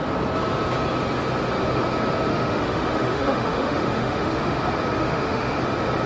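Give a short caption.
Rear-mounted engine of a Hyundai Super Aero City natural-gas (CNG) city bus idling while stopped, heard close to the rear grille: a steady engine rumble with a constant high-pitched whine over it.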